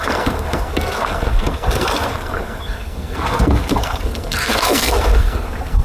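Shallow water sloshing and splashing, with a brief louder splash about four and a half seconds in.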